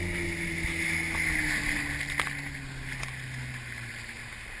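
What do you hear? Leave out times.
Motorboat engine running at speed with water rushing and splashing along the hull.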